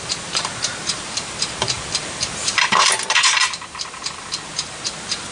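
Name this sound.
clock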